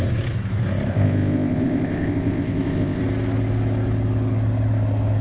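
Dodge Charger's engine running, its pitch shifting briefly near the start and then holding a steady drone.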